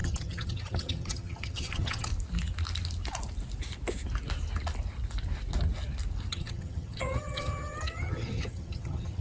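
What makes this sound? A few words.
puppy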